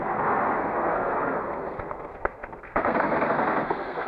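Automatic gunfire in a battle: dense machine-gun fire that tails off toward the middle, a few separate shots, then a fresh burst starting suddenly about three seconds in.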